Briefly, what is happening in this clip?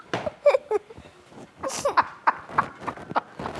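A man and a young girl laughing together in repeated bursts of laughter.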